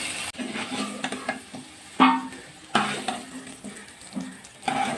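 Wooden spatula scraping and knocking against a metal pan while lifting fried potato pieces out of hot oil, with faint sizzling underneath. There are several knocks; the loudest come about two, three and five seconds in.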